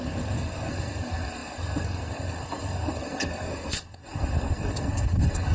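A single sharp crack of a Hatsan Speedfire break-barrel pellet rifle being fired, about three and a half seconds in, with a faint click just before it, over a low background rumble.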